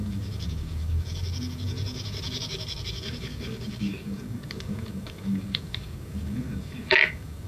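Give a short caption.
Graphite pencil scratching faintly on lined paper in two long stretches of shading strokes. A few light ticks follow.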